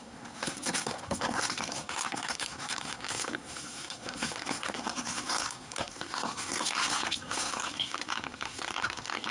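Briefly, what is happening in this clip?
Crinkling, crackling and tearing of a toy's plastic blister pack and card backing as it is cut open with a hobby knife and pulled apart by hand, with many sharp clicks and crackles.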